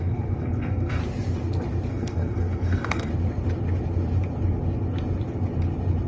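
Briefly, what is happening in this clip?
A cat eating from a ceramic bowl: faint chewing with a few small clicks, over a steady low hum.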